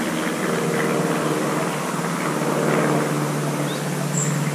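Steady low engine-like drone holding one pitch, with two short high chirps, one near the start and one near the end.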